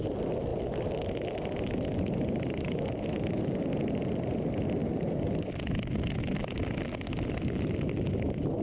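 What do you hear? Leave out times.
Wind buffeting a GoPro's microphone during a parachute descent under an open canopy: a loud, steady low rumble and rush of air.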